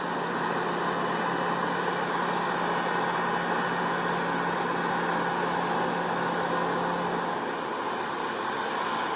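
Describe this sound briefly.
Massey Ferguson 7360 PL Beta Paralevel combine harvester running steadily while harvesting grain: a dense, even drone of engine and threshing machinery.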